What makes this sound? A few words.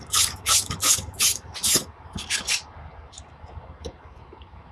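hand tool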